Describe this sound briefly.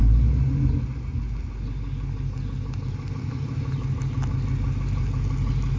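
Ford Mustang GT's 5.0-litre V8 running at low revs as the car creeps forward.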